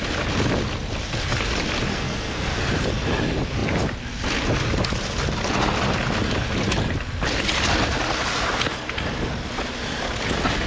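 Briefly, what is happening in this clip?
Electric mountain bike rolling fast down a dirt and leaf-covered trail, heard from a camera mounted on the bike or rider: a rough, uneven rumble of tyres and rattling bike parts over trail bumps, with wind buffeting the microphone.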